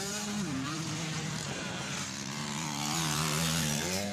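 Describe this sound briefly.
Dirt-bike engines running and revving.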